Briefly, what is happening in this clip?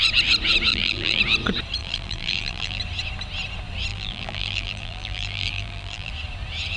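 Crowned lapwings (crowned plovers) calling in rapid, repeated alarm notes with hardly a break: agitated birds defending their ground against a dog.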